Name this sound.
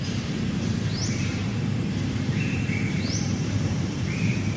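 animal call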